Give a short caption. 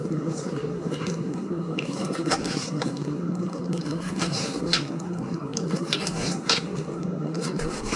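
Kitchen knife cutting raw lingcod fillet into chunks on a bamboo cutting board: soft, irregular taps and clicks as the blade goes through the flesh and meets the board, over a faint steady hum.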